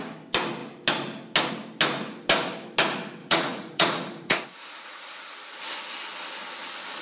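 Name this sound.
hammer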